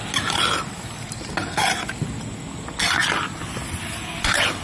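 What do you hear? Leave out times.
Spatula scraping and knocking against a metal wok while squirrel meat in thick soy sauce is stirred.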